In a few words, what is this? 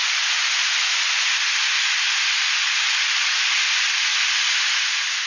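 river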